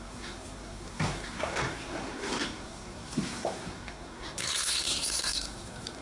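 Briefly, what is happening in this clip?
A few faint clicks and taps.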